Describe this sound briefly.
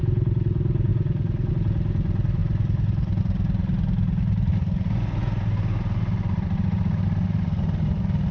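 Small motorcycle engine running steadily at low speed, a continuous low drone.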